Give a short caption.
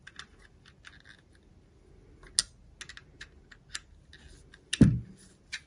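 Saw chain links clinking and rattling against a chainsaw guide bar as the chain is handled and tensioned, with small metallic clicks from a screwdriver at the tension screw.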